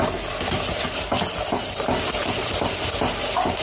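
Wire whisk beating mashed potatoes and milk in a metal pot, its wires clicking against the pot's sides with a quick, steady rhythm of about three strokes a second over a soft squelching stir.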